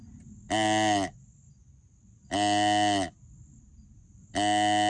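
Adjustable 'Extinguisher' deer call blown three times on its doe setting: three short doe calls, each about half a second long at one steady pitch, evenly spaced. Crickets buzz faintly and steadily between them.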